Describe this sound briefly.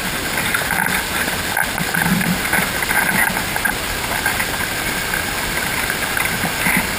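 Muffled underwater sound inside a crab pot on the seabed, heard through a camera housing.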